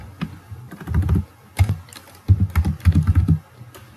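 Typing on a computer keyboard: keys pressed in several short, irregular runs.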